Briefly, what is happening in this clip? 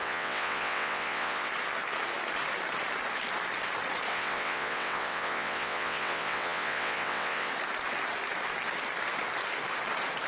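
Audience applauding.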